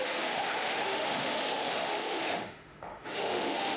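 Notched plastic Bondo spreader being dragged through wet epoxy resin, a steady rubbing, scraping hiss that breaks off briefly about three seconds in.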